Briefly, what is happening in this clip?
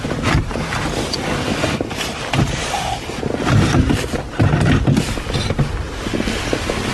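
Scattered clicks, knocks and light scraping of a BMW Business CD player's metal casing being slid out of its slot in an E39 5 Series dashboard.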